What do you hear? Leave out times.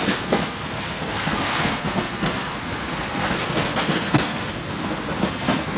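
Freight wagons rolling past close by: a steady rumble of steel wheels on rail, with dense clicking as the wheels run over the rail joints.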